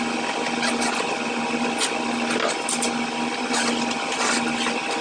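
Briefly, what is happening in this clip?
Masking tape being pulled, torn and pressed onto a plastic bumper cover to tape down a ruler: short ripping and rubbing sounds.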